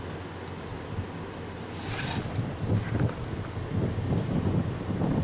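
Steady low room hum, then a short scrape as the sliding glass door of a snake enclosure is opened, followed by soft irregular knocks and rustles from feeding tongs offering prey to the snake.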